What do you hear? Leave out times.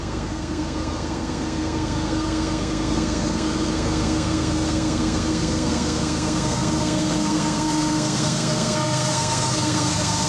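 CSX GE ES44AC diesel-electric locomotive approaching and passing under power.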